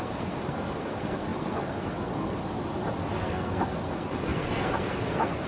This recording was made in Brancaster Staithe, Norfolk, UK. It is a small town nearby to Kings Lynn, the conditions were very windy, but there were wading birds and geese etc in the area. In this recording you can hear a seagull picking up and dropping a mussel from height, to try and crack open its shell. Recorded on Mixpre6/USI Pro in a rycote windshield. Apologies for the small amount of wind-noise in the recording, I had full windshield and dead cat covering on the microphones.
There is also the distance sound of ship masts rattling in the wind.
Kings Lynn, UK, 2 February 2019